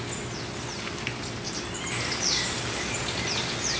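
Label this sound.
bird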